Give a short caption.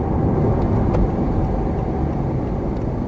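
Road noise of a moving car heard inside the cabin.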